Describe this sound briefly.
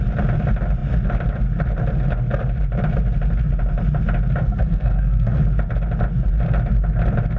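An engine running at a steady speed, with low rumble from wind on the microphone.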